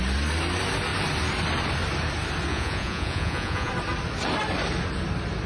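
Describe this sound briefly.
Steady hiss of rain and tyres on a wet city street.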